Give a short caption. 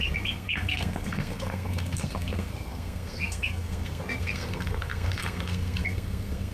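Ducklings peeping: short, high chirps in scattered clusters, over a steady low hum.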